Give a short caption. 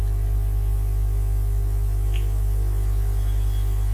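Steady electrical mains hum, low and even, picked up by the recording chain.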